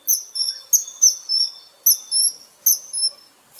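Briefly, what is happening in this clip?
An animal calling: about eleven short honking calls with a clear pitch over a steady low hum.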